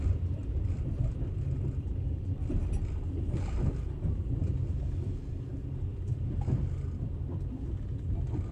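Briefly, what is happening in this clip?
Passenger train running, heard from aboard the carriage: a steady low rumble of wheels on the rails, with a few sharper clatters.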